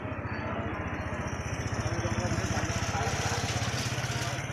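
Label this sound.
motorcycle engine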